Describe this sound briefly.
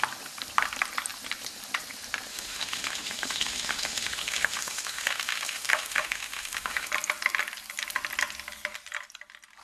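Breaded pork schnitzel frying in oil heated to about 170 °C in a frying pan.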